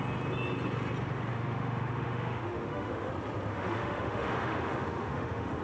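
Motorcycle engine idling with a steady low hum amid street traffic noise, with a louder rush of passing traffic about four seconds in.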